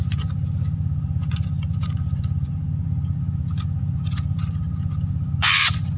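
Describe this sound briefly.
A small engine idling steadily with a fast, even low throb.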